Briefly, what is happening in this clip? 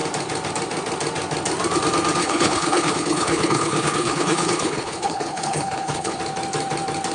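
CNY portable computerised embroidery machine stitching a design, a fast steady run of needle strokes over its motor whine.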